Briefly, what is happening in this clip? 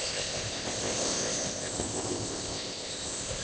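Covered hopper cars of a CSX freight grain train rolling past close by: a steady, loud rolling noise of steel wheels on rail, with high-pitched wheel squeal coming and going.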